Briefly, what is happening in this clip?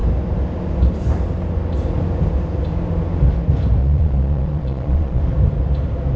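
Kawasaki-built light rail train running along the track, heard from inside the trailer car: a steady low rumble with irregular clicks and knocks from the wheels on the rails.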